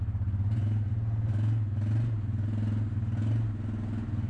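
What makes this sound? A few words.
ATV engine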